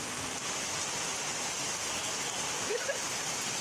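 Heavy tropical downpour falling on a wet concrete yard and street: a steady, even hiss.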